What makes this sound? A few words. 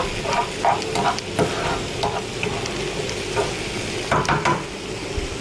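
stirring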